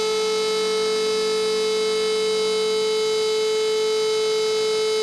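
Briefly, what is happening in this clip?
German electric civil-defence sirens sounding the all-clear: a loud, steady, unwavering siren tone.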